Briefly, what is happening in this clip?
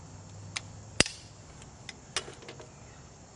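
Click-type torque wrench on the Dana 60's carrier bearing cap bolts.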